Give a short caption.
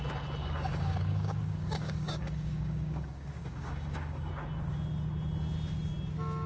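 Car engine running steadily, heard from inside the cabin as a low hum.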